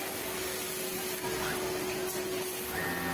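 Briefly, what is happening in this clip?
Yamato industrial flatlock sewing machine running at a steady speed in two stitching runs.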